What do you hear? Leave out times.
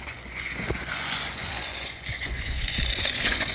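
Battery-powered Thomas TrackMaster toy engine running along plastic track.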